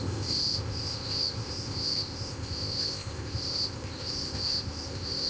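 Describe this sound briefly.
Chorus of insects calling steadily, a high-pitched, rhythmically pulsing trill, with a steady low hum underneath.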